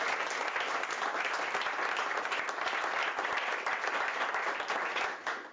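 Small audience applauding, many hands clapping steadily and dying away near the end.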